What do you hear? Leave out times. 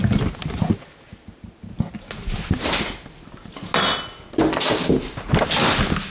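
Irregular scraping and knocking.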